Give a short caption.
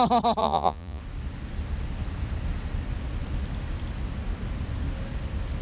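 Steady low outdoor rumble.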